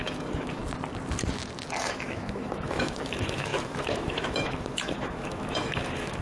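Crisp lettuce leaf crackling as it is torn and folded by hand, with many small irregular clicks scattered throughout.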